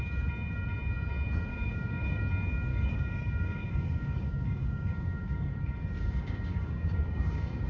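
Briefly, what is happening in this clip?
Double-stack intermodal container train rolling past close by: a steady heavy rumble of steel wheels on rail.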